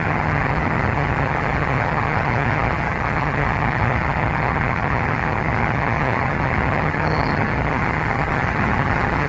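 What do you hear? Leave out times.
Steady road traffic noise, a dense rushing of tyres and engines.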